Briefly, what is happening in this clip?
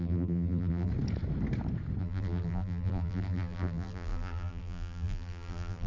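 Wind buffeting the microphone of a camera on a mountain bike descending a dirt singletrack, over a steady rumble of tyres on dirt and rock. Frequent short knocks and rattles come from the bike jolting over the rough trail.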